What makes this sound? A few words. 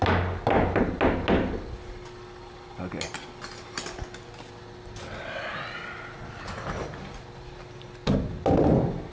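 drill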